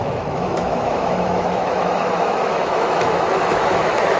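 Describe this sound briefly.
HO scale model train running on the layout track, a steady rumble of wheels and motor that grows louder as the diesel locomotive and its coaches approach and pass.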